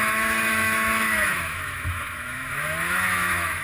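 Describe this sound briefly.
Polaris RMK snowmobile engine running under load through deep powder, its pitch rising and falling as the throttle is worked, over a steady hiss of track and snow.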